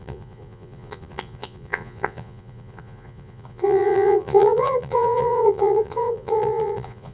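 A woman humming a short tune in a few held notes, some sliding up and down, starting about halfway through. It is preceded by a handful of sharp clicks from a computer mouse or keyboard.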